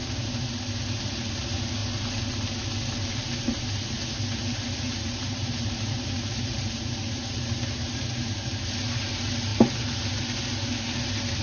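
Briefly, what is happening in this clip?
Chopped greens and diced meat sizzling steadily in a nonstick frying pan, stirred with a spatula, with a few sharp clicks of the spatula against the pan.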